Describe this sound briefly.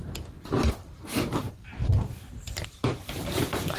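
Scissors cutting open a white cardboard box, with scraping and rubbing during the cutting and a scatter of sharp clicks and knocks as the box is handled.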